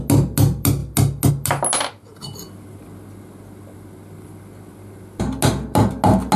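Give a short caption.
Steel hammer tapping a pin punch to drive a pin out of a cast-iron vise body.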